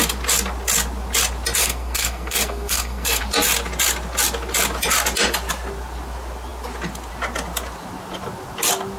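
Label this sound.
ratchet wrench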